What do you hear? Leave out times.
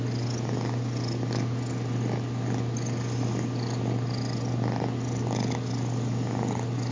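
Domestic cat purring steadily and continuously while being stroked, a low even purr.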